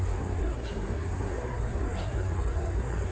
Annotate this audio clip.
Soundscapes > Urban
250823 101954 PH Harbour from a hill
Harbour from a hill. (Take 2) I made this recording in the morning, from a hill located near the harbour of Calapan city (Oriental Mindoro, Philippines). One can hear the hum of the harbour, with machines and distant voices, as well as cicadas and insects, birds, and some wind at times. Recorded in August 2025 with a Zoom H5studio (built-in XY microphones). Fade in/out applied in Audacity.
cicadas, harbour, ambience, pier, port, day, ship, Calapan-city, hum, crickets, Philippines, atmosphere, urban, breeze, soundscape, machines, birds, voices, engines, machine, industrial, engine, distant, field-recording, insects